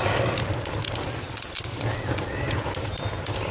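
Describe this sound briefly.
Wood campfire crackling with frequent sharp pops over a low rumble, with a few faint bird calls and a steady faint chirring of crickets behind.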